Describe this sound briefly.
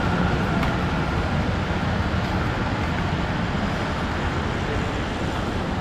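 City street ambience heard while walking along the footpath: steady traffic noise from passing cars.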